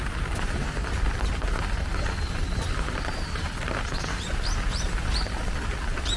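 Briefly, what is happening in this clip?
Steady rain with the taps of scattered heavier drops.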